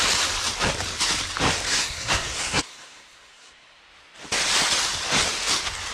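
Footsteps crunching through dry fallen leaves, roughly one step every half second. There is a quiet break of about a second and a half midway, then the steps go on.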